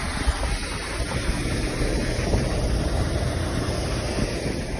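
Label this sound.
wind noise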